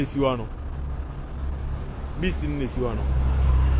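Low, steady rumble of city street traffic, swelling louder near the end as a vehicle passes.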